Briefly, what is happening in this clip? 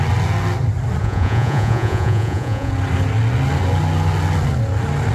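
Engines of several V8 demolition derby cars revving hard, their pitch climbing and dropping over and over.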